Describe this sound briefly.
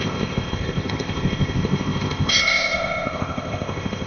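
Small engine-driven water pump running steadily with a fast, even chugging beat, drawing water out of the pond through its green lay-flat hose.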